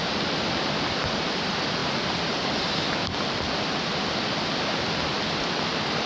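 Steady rushing of a rocky stream's riffle over stones, mixed with heavy rain falling on the water.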